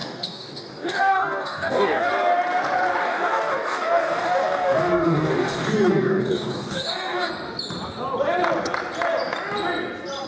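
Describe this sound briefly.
Basketball being dribbled and bounced on a hardwood gym court during play, a run of short sharp bounces in a large gym, under people's voices.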